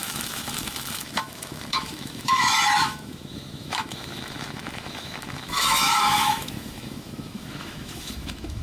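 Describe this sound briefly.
Wooden rolling pin working paratha dough on a marble slab, with a low rumble and several sharp knocks as the pin and dough are handled. Three louder high, buzzy bursts stand out over it.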